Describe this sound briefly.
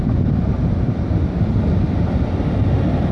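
Low rumbling noise of an ÖBB class 1116 Taurus electric locomotive hauling a Railjet through the station, mixed with wind on the microphone.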